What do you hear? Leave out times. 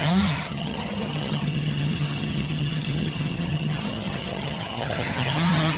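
Gas string trimmer engine running while cutting through vines and brush, its throttle repeatedly opened and eased off so the pitch keeps rising and falling.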